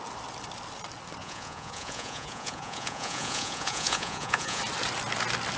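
Axial SCX10 RC rock crawler crawling over dry leaves and twigs: the tires crackle the leaves, with a faint electric motor whine. The crackling grows louder and denser about two seconds in as the truck comes close.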